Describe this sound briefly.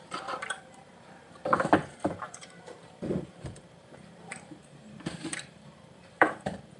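Eating sounds: a metal spoon clinking and scraping in a ceramic bowl of oatmeal, with sharp ringing pings, and the small cracks and crackles of lansones skins being split and peeled by hand, plus mouth and chewing sounds.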